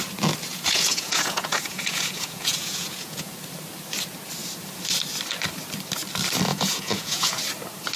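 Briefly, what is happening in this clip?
Origami paper being handled and folded by hand: irregular rustling and crisp crinkling, with sharp crackles as the paper is bent and creased.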